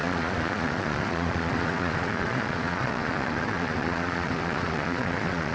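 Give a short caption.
Montréal métro MR-73 rubber-tyred train running along the station platform.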